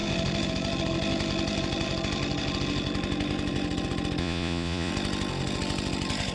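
Chainsaw running steadily as it carves wood, then revving up and back down near the end.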